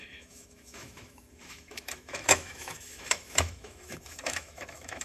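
Plastic clicks and knocks from an open automatic paper towel dispenser as a paper towel roll is handled and fitted into its holder, after a short rustling hiss at the start. The sharpest click comes about halfway through, with a few lighter knocks soon after.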